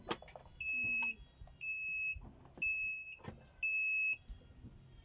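POS-9200-L thermal label printer's buzzer beeping four times, about once a second, each beep a short high steady tone. A few sharp plastic clicks from the printer being handled fall between the beeps.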